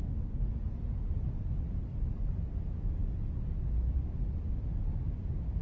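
Steady deep underwater rumble from a whale-sounds recording. A low whale call fades out just at the start, and a faint higher call begins near the end.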